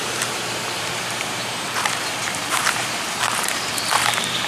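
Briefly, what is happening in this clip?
Footsteps on wood-chip mulch.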